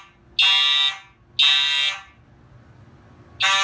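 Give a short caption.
Simplex fire alarm horns sounding together in the temporal-three evacuation pattern.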